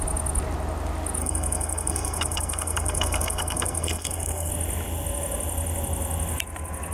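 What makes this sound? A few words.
ambience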